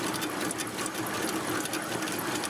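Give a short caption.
Live-steam miniature Mogul locomotive running fast, heard close up from a camera mounted on the engine: a steady, rapid clatter of exhaust beats and running gear on the rails.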